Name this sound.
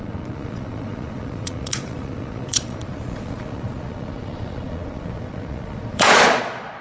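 pistol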